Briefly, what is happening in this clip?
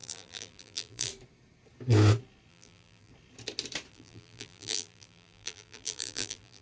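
Small metal firearm parts being handled and fitted during a folding stock adapter installation: scattered light clicks, taps and rattles in irregular clusters.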